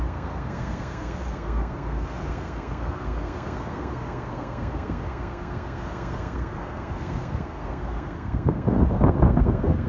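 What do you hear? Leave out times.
Emergency vehicle siren over steady traffic noise.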